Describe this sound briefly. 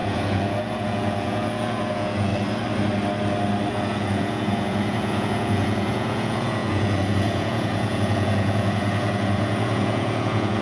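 A tractor engine pulling a loaded silage trailer, getting steadily quieter as it draws away.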